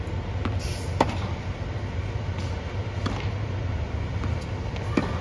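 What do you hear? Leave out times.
Tennis rally on a hard court.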